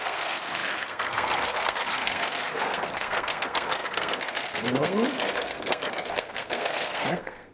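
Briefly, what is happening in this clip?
Thin titanium-sheet stove windscreen crinkling and rattling loudly as it is handled and wrapped around a camping kettle and stove.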